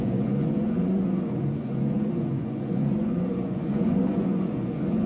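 LS1 V8 engine revved in repeated blips by hand at the throttle, its pitch rising and falling about once a second.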